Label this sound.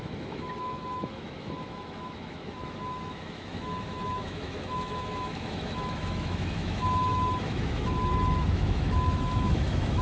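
truck engine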